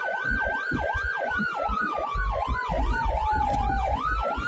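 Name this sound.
siren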